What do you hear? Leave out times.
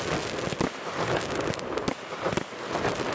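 Fireworks display going off: a dense, continuous barrage of bangs and crackling from bursting shells, with no let-up.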